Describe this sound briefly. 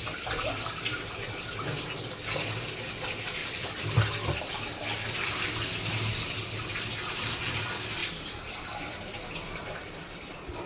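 Kitchen tap water running into a steel pressure cooker pot as taro roots are rinsed in it, a steady splashing hiss.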